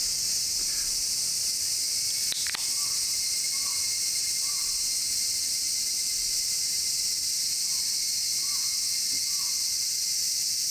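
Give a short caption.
Dense, steady chorus of cicadas in a midsummer forest, high-pitched and unbroken.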